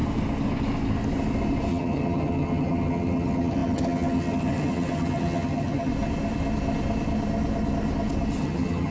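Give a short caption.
MAN NG 313 articulated city bus under way, heard from inside: its diesel engine drones steadily under continuous road and running noise.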